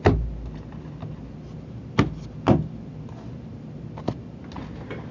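About four sharp plastic clicks and taps, two of them close together near the middle and the second of those the loudest: trading cards in hard plastic holders being set down and stacked on a table.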